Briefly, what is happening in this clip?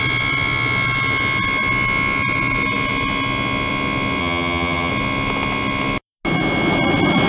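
A steady machine hum with several steady high tones over a noisy wash, from a water tank driven by ultrasonic equipment with a liquid-circulation pump.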